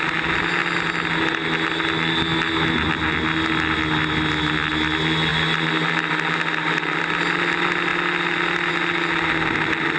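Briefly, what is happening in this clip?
DJI Flame Wheel quadcopter's electric motors and propellers, heard from its onboard camera as a steady hum over a constant hiss of prop wash.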